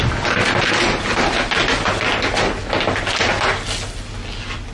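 Plastic bag of houseplant potting mix rustling and crinkling as it is picked up and handled. It is a dense run of crackles and scrapes that dies down about three and a half seconds in.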